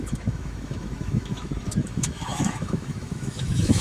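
Car cabin rumble from the engine and tyres while driving. An oncoming lorry passes close by near the end, in a swelling whoosh.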